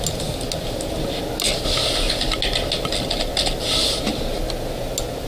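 Computer keyboard typing: irregular, fairly faint keystrokes, clustered in quick runs between short pauses, over a steady low room hum.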